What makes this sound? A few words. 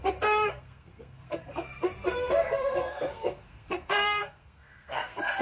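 chicken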